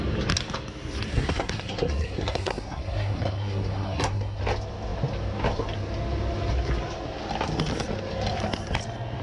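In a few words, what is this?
vehicle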